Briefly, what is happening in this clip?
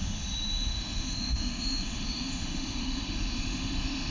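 Bell 206 JetRanger helicopter's Allison 250 turboshaft engine spooling up during start-up: a high turbine whine rising steadily in pitch.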